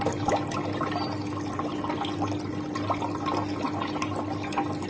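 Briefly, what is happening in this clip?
Water running and trickling into a tiled fish pond, a steady splashing with fine drips, over a steady hum.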